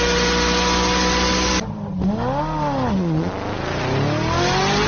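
Sport motorcycle engine held at high revs with a steady high note. About two seconds in the sound cuts abruptly to a rev that rises and falls once, then the engine's pitch climbs steadily as it accelerates.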